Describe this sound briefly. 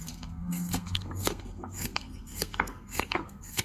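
Hand gouge cutting into a small wooden carving: a quick run of short paring strokes, each a crisp scrape as a shaving comes off.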